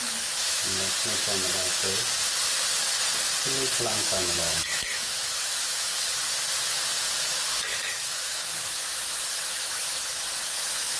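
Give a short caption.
Sliced meat stir-frying in a steel wok: a steady sizzle, with a metal spatula scraping and clacking against the pan.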